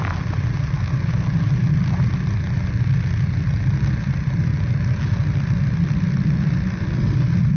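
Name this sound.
rumble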